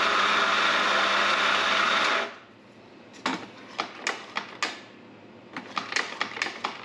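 Electric coffee grinder running loudly, cutting off about two seconds in. Then two quick runs of sharp clacks as the grinder's doser lever is worked to drop ground coffee into an espresso portafilter.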